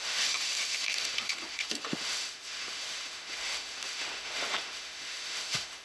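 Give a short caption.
Rustling and crackling of grass and dry fallen leaves handled close by, as alder seed is sown into a seed nest on the ground.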